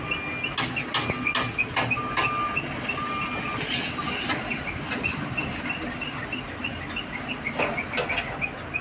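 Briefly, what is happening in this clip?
A heavy truck leaving the steel platform of a hydraulic truck tippler.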